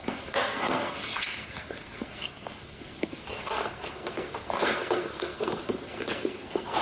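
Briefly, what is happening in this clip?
Cardboard packaging being handled and opened by hand: irregular taps, knocks and scrapes of the box and its flaps.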